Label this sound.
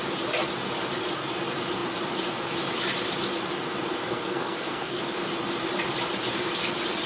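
water tap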